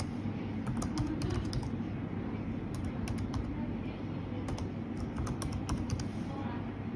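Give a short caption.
Computer keyboard being typed on in scattered short runs of keystrokes with pauses between, while a password is entered.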